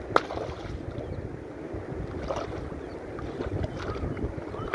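Lake water splashing as a large fish netted in the shallows thrashes and is handled, with one sharp slap of water about half a second in and a few softer splashes after. Wind rumbles on the microphone throughout.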